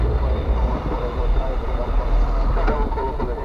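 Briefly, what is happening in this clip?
Steady low rumble inside a car's cabin, picked up by a dashcam, as the car idles and creeps forward in slow traffic.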